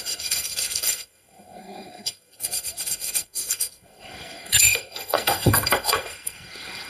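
A cloth wiping the aluminium heatsink of a thermoelectric (Peltier) cooler clean, in a run of short, quiet rubbing strokes that get louder about four and a half seconds in.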